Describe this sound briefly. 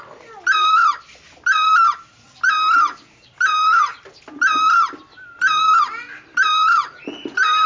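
Great barbet calling.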